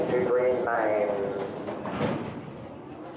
A man is talking during the sale of the cattle in Saint Joseph, Missouri.
The cattle is passing by, people are bidding and buying the cows by auction.
Sound recorded by a MS setup Schoeps CCM41+CCM8
Sound Devices 788T recorder with CL8
MS is encoded in STEREO Left-Right
recorded in may 2013 in Saint Joseph, Missouri (USA).